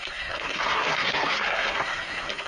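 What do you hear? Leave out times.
Water splashing and lapping around a kayak as it is paddled through choppy water, the paddle strokes swelling and easing in turn.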